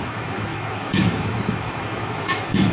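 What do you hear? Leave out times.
Popcorn kernels popping in a pan covered by a glass lid: about eight sharp, irregular pops with a clink of kernels against the lid, over a faint steady hiss. The pops are sparse because popping has only just begun on a low flame.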